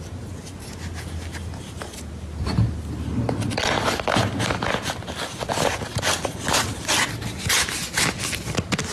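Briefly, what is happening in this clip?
Hard plastic sprinkler-head parts handled and screwed together, their threads and rims giving an irregular run of sharp clicks and scrapes.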